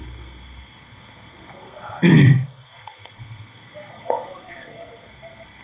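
Two clicks close to the microphone: a loud, short one about two seconds in and a sharper, fainter one about two seconds later.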